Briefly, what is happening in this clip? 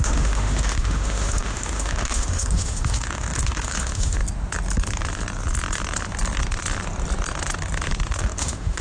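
Handling noise from a phone voice recorder carried while walking: many small clicks and rustles over a steady low rumble.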